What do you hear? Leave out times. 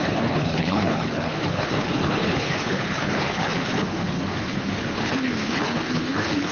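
Several motocross bikes' engines revving hard on track, their pitch rising and falling over and over with throttle and gear changes.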